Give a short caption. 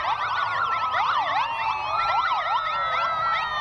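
Several police sirens sounding together from a passing police motorcycle escort and police vehicles: slow rising-and-falling wails overlapping with fast yelps, steady throughout.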